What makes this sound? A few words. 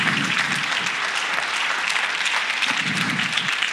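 audience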